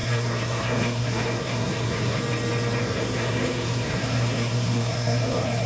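Hurco 5-axis CNC mill cutting a metal block, likely aluminium: the spindle and end mill run with a steady machining noise and a low hum underneath, with higher held tones that change pitch about four and a half seconds in.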